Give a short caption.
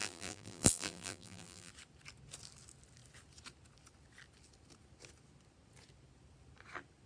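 Glossy slime being squeezed, pressed out of a thin clear plastic mold and stretched by hand: irregular sticky pops, clicks and crackles, with a few sharper snaps and the soft plastic mold crinkling.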